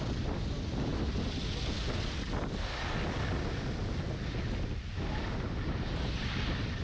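Wind buffeting the microphone on a windy day as the skier moves downhill: a steady, loud low rumble with a broad rushing hiss.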